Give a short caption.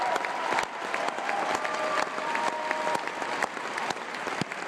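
Large audience applauding steadily, a dense mass of clapping hands, with a few voices calling out over it.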